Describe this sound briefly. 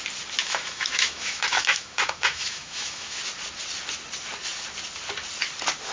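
Scattered small metallic clicks and knocks as the oil pump of a Yamaha XT600 single-cylinder engine is worked loose by hand and lifted out of the crankcase.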